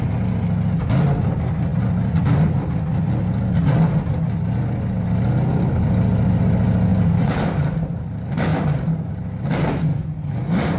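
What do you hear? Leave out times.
Historic Formula 1 car engine running at low revs.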